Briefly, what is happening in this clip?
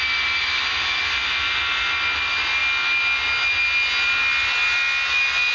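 Airbus A319-112's two CFM56-5B turbofan engines spooling up to take-off power.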